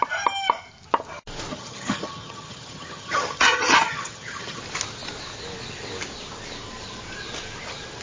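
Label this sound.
cleaver chopping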